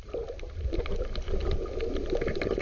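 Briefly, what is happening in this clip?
Muffled underwater rumbling and gurgling picked up by a submerged camera.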